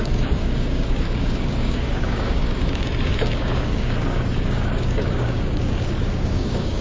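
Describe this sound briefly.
Steady faint background hiss of room tone, with a few faint clicks.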